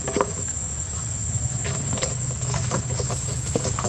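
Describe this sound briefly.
Juvenile macaques scuffling over an empty plastic water bottle: scattered crinkles, taps and scrabbling on stone.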